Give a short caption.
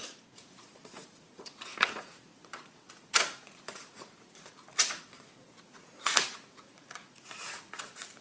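Swiss Army knife blade slicing into a sheet of paper in about five separate short strokes, each a quick rasping tear, with light paper handling in between; the blade is being tested for sharpness.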